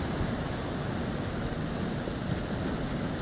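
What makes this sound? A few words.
ocean waves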